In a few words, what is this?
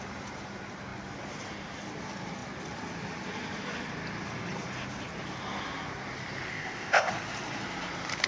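traffic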